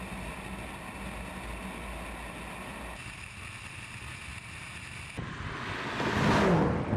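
Tesla Model S and BMW M5 drag racing: steady wind and road rush from a camera mounted on one of the cars at speed, changing abruptly twice, then, about six and a half seconds in, the cars speed past with a falling pitch.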